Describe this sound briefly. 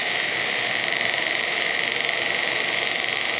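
Electric rotary tool spinning a flapper-peening flap in free air at roughly 4,400 RPM, making a steady high whirring hiss while its motor speed is trimmed.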